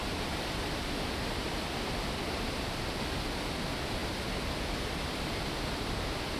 Croton Dam Rd, Croton-On-Hudson, NY, USA - Croton Dam
The intense roar of the waterfall colors the surroundings.
3 April 2010, ~13:00